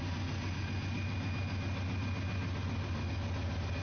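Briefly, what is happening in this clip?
Diesel freight locomotive horn sounding the grade-crossing signal, long, long, short, long, over the steady rumble of the approaching locomotives' diesel engines. The engines grow louder as the lead units pass, with rail clatter from the train.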